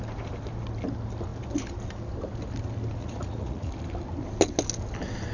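Handling noise of a smallmouth bass being unhooked: faint ticks and clicks of hook, line and rod, with a sharper double click about four and a half seconds in, over a steady low hum.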